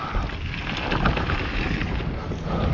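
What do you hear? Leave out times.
Mountain bike ridden fast on a wet trail: wind buffets the microphone over a steady rumble of tyres on dirt, with frequent small knocks and rattles from the bike.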